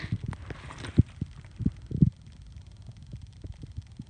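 Handling noise from the camera: a few irregular, muffled low thumps and light clicks as fingers shift against the body near the microphone, over a faint hum.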